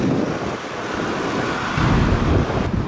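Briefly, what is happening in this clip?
Street traffic noise with a single-deck bus driving past close by. Wind gusts buffet the microphone now and then.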